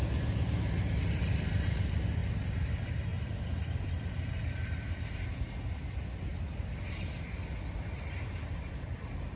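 Freight train rolling by: a steady low rumble of cars on the rails that slowly fades.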